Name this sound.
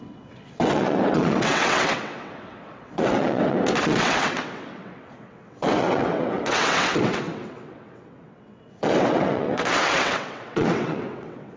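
fireworks cake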